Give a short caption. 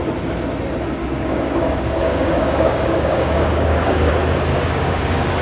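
Steady low rumble of road traffic that swells and eases as vehicles pass.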